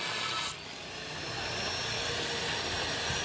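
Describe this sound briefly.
Angle grinder with a thin cut-off disc cutting through rusty steel plate: a steady, high grinding whine.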